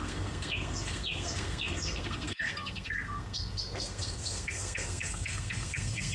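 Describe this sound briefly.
Small songbirds chirping: short, sharp notes that sweep downward and quick rattling trills, over a steady low hum.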